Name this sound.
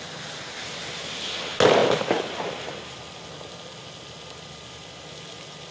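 rain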